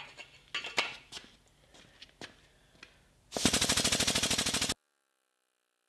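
Hydraulic pump driving a tube bender's ram, starting to bend steel roll-bar tubing: a loud, rapid, even chatter of about fifteen pulses a second that cuts off abruptly after about a second and a half. Before it come a few short knocks and handling noises.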